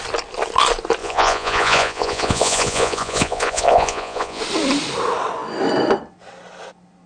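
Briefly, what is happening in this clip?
Fried chicken and sandwiches being crunched and bitten, with paper wrappers crinkling, in quick choppy cuts.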